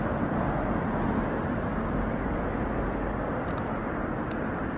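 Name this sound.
vehicle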